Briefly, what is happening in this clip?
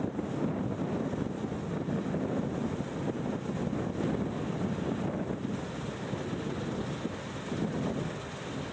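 A Claas combine harvester running steadily as it cuts and unloads grain, with the tractor pulling the grain trailer running alongside, together a dense, continuous drone.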